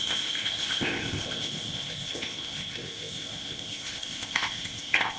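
Kitchen knife chopping garlic cloves on a plastic plate: faint scattered taps, with two sharper knocks near the end, over a steady high-pitched hiss.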